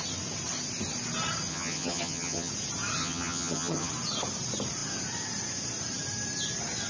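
Outdoor ambience: a few short bird chirps and scattered small clicks over a steady high hiss.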